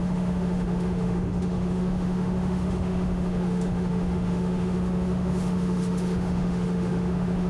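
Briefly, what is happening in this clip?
Fishing boat's engine running steadily under way, a loud, unchanging drone. A few faint knocks and clatter sound over it.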